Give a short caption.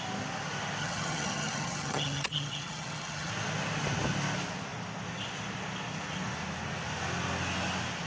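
Steady low background rumble.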